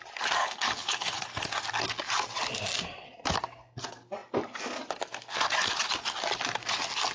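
Foil-wrapped trading-card packs crinkling and rattling as they are taken out of small cardboard boxes and stacked, with cardboard rubbing and light taps on a tabletop.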